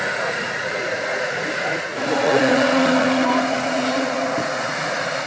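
Radio-controlled model speedboat running fast across the water, its motor giving a steady hum that shifts in pitch a couple of times as the boat turns, over a hiss of water and wind.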